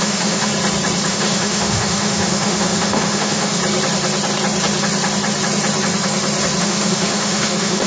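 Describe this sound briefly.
Ground beef sizzling steadily in a frying pan, with a few sharp knocks from seasoning shakers and a utensil.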